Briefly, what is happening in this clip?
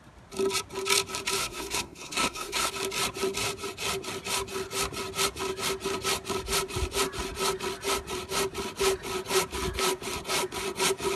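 Hand saw cutting through a pressure-treated board in quick, even back-and-forth strokes, with a steady ringing tone from the blade under the strokes.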